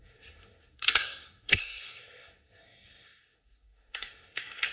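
Sig Sauer P365 pistol being handled: two sharp metallic clacks about a second in, half a second apart, then a cluster of lighter clicks near the end.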